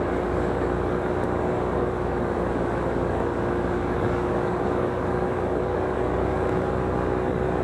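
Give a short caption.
Multirotor drone's electric motors and propellers whirring steadily at an even pitch, heard close up from the onboard camera.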